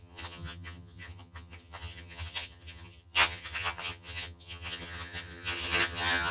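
Foil Pokémon booster pack wrapper crinkling as it is handled and opened, with light scattered crackles at first, a sharp loud crackle about three and a half seconds in, and denser crinkling near the end.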